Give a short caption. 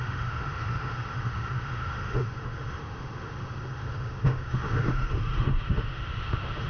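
Motorboat engine running steadily with a constant low rumble and a steady hum, as on a parasailing tow boat.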